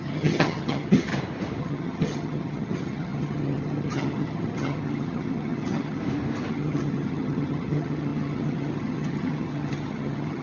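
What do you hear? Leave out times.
Passenger train running on the rails, heard from its open doorway: a steady low rumble of wheels on track.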